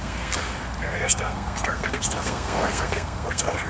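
A person whispering a few low words, with sharp hissing 's' sounds.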